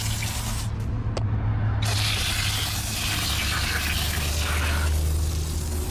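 Liquid spraying in a hissing jet onto a foam-covered alloy wheel, with a break of about a second near the start before it resumes. Underneath is a steady low hum that drops in pitch about one and a half seconds in.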